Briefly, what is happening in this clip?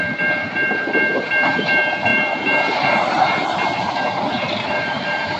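Freight cars rolling over a street-level grade crossing, wheels clicking over the rail joints.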